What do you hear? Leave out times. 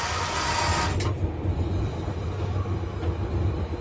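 ZCU-30 diesel-electric locomotive heard from inside its cab, the engine running with a steady low rumble as the train rolls slowly.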